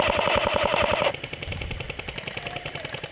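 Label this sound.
airsoft gun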